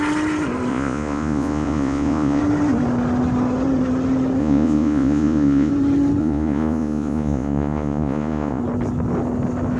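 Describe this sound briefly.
Nissan GT-R R35's twin-turbo V6 at full throttle, launching and accelerating hard.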